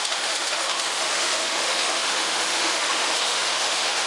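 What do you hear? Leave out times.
Wood chips pouring steadily from an overhead chip bin into a chip truck's trailer: a continuous hiss.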